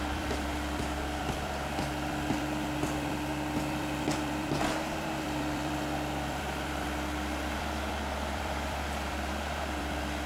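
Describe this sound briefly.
Lonking CDM6060 excavator's diesel engine running steadily under working load while it digs, with a few sharp knocks from the bucket and arm.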